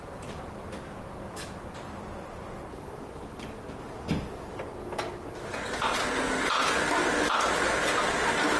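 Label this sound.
water tap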